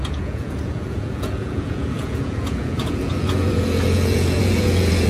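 A motor vehicle engine running steadily, growing louder about three and a half seconds in, with scattered light clicks.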